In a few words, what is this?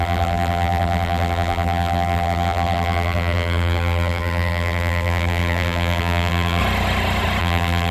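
motorcycle engine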